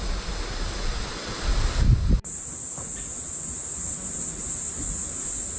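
Wind buffeting the microphone with a gusty low rumble, cut off abruptly near the middle, then a steady rushing noise with a constant high-pitched hiss.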